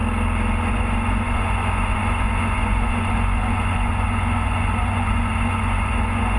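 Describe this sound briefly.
Motorcycle engine running steadily at a constant cruising speed, a continuous even drone with road noise and no change in speed or gear.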